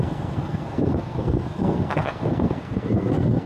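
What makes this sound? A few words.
road traffic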